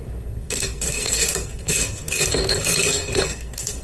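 Paint brush handles clinking against each other and against a glass jar as a hand sorts through the jar and pulls a brush out. The clatter starts under a second in: many light clinks with a few louder knocks.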